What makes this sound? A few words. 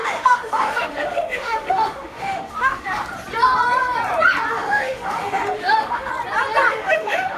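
children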